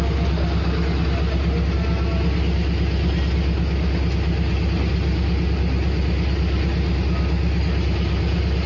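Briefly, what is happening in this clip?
Pakistan Railways passenger train rolling past at low speed, a steady heavy low rumble.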